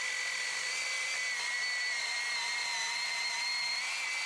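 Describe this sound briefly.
Milwaukee M18 Fuel 2727-20 battery chainsaw running under load while cutting through a tree trunk, its electric motor whine wavering in pitch as the chain bites.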